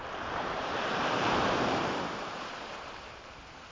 La Tranche-sur-Mer, France - The sea
Recording of the sea at La-Tranche-Sur-Mer beach, walking during 2,5 kilometers going east. As the beach is a curve, there's variation. It's low tide, the sea is very quiet. Some children are playing in the water. Also, there's very very much wind, as often at the sea. Recording is altered but I think it's important as the sea feeling is also the iodized wind.